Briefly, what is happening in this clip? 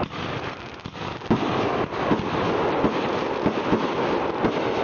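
Aerial fireworks going off in rapid succession, shells bursting overhead amid dense crackling, with a few short lulls between volleys.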